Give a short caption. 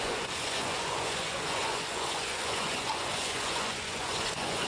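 Several people scrubbing a sanded wooden ship's deck with bricks, pushed back and forth by hand, making a steady scraping noise.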